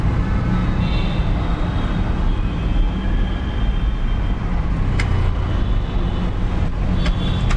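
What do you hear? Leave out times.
A steady low background rumble, with a few faint clicks and taps from hand tools loosening the bolts of the automatic clutch actuator assembly.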